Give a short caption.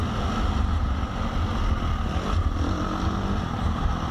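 Motocross bike's engine revving up and down as the throttle opens and closes, with heavy wind rumble on the microphone.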